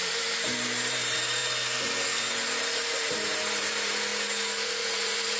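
Cordless drill spinning a sanding pad on a turned hex adapter, running free without load. Its motor pitch shifts a few times, and it stops abruptly near the end.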